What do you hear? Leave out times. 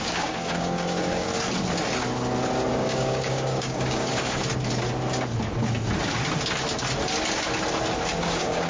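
A rally car's engine at full throttle from inside the car, its pitch climbing through each gear and dropping at every shift, again and again. Gravel rattles against the underside throughout.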